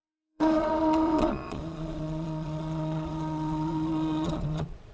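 3D printer's stepper motors whining as the print head and bed move during a print: steady pitched tones that start just after the beginning and drop to a quieter, lower tone about a second later. They stop suddenly about a second before the end.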